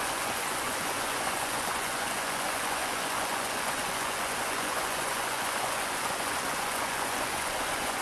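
Shallow rocky creek trickling over a small cascade between boulders: a steady, even rush of water.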